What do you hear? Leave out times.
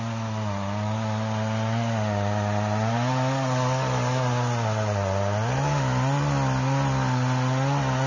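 Partner 351 two-stroke chainsaw running under load as it cuts through a thick log, its engine pitch sagging briefly now and then as the chain bites. The chain is somewhat dull and runs slowly, so the cut goes slowly.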